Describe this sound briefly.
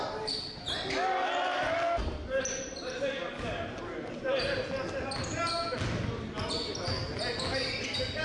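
Basketball being dribbled on a hardwood gym floor during a game, with voices of players and spectators throughout, echoing in the large hall.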